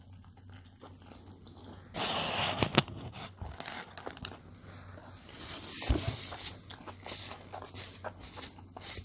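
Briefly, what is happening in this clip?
A person chewing a mouthful of a large hamburger, with many small wet mouth clicks and smacks.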